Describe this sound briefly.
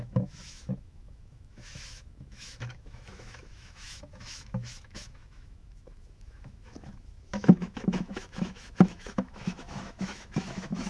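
Irregular scraping and rubbing with scattered knocks as clay is scraped and handled in a plastic bucket.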